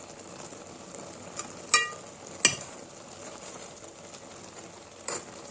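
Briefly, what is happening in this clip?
Fish and taro leaves simmering and bubbling in a metal pot; after a cut the cooked dish sizzles steadily.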